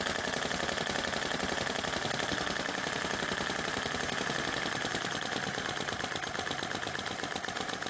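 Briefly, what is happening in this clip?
Sai Hu SH-02 flame-licker vacuum engine running fast, with a rapid, steady clatter from its valve gear and flywheels, running as delivered with no timing or other adjustments.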